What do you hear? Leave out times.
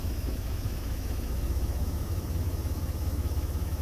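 Semi truck's diesel engine running steadily at low revs, heard from inside the cab. The low, even sound holds without any revving up or down.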